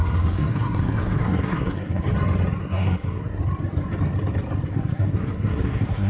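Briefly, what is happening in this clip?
Steady low rumble of a car's engine and road noise, heard from inside the moving car's cabin.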